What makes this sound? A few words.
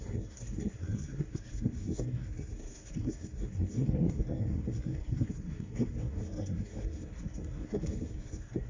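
wind noise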